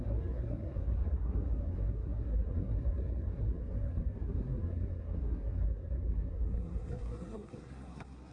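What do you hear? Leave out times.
Steady low rumble of road and engine noise from a Daewoo Damas microvan cruising on a highway.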